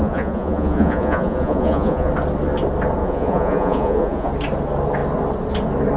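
Steady low hum of a small boat's motor, with faint scattered ticks.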